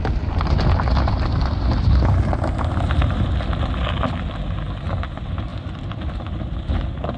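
A car driving away over a stony dirt track: tyres crunching and crackling on gravel over the running engine, the sound slowly fading in the second half as the car pulls away.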